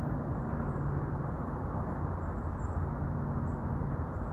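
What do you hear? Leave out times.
Wind blowing across the camera microphone, a steady rumbling noise.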